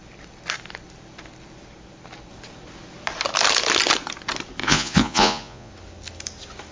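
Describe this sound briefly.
Baking paper crinkling as a snap-lock lid is pressed onto a glass food container.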